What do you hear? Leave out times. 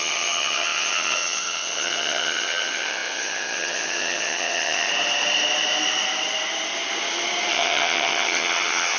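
Long Island Rail Road M-9 electric train pulling out of a station.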